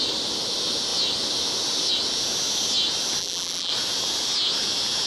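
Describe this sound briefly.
Insects calling.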